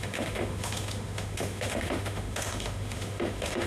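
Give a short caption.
Typing on a computer keyboard: irregular keystroke clicks, some in quick runs, with a faint steady low hum underneath.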